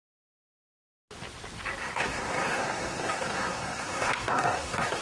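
Silence for about a second, then a skateboard rolling on asphalt, with a series of sharp clacks from the tail popping and the board landing during flatground tricks.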